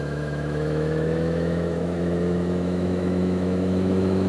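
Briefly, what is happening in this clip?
Yamaha XJ6's 600 cc inline-four engine pulling under gradual acceleration.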